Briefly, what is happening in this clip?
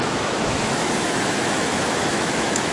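Steady rush of a mountain trout stream's current flowing over shallow rocky riffles.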